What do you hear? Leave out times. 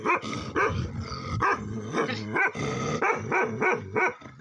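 A big dog barking repeatedly.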